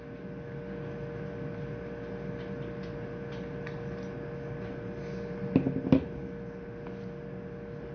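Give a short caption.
Metal parts of an elevator brake coil assembly clinking and knocking as they are handled.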